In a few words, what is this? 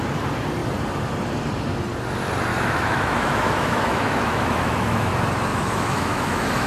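car exhaust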